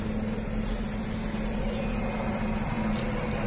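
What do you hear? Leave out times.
Maruti Suzuki Wagon R hatchback's engine running at low speed as the car creeps through a tight turn, over a steady low hum.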